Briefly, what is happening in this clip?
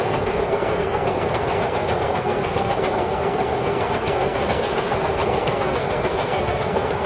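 Vintage R7A New York subway car running through a tunnel: a steady, loud roar of wheels on rail and running gear, with a few faint clacks over rail joints.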